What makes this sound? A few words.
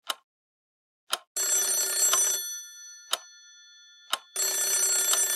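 telephone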